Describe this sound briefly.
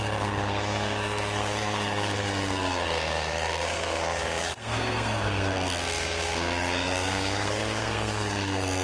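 Diesel engine of a CAT wheel loader running a front-mounted snowblower, its pitch rising and falling repeatedly as it works the blower through a snowbank.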